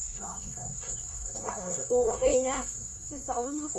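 A steady high insect trill, with people talking quietly under it in short stretches.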